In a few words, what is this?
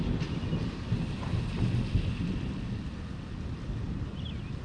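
thunder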